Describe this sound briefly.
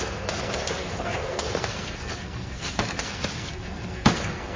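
Gunfire.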